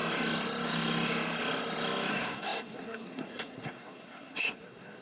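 A pen blank is sanded against a spinning sanding disc on a lathe, a steady rasping over the motor hum, squaring the blank's end flush to its brass tube. The sanding stops about two and a half seconds in, and two sharp clicks follow, the second louder.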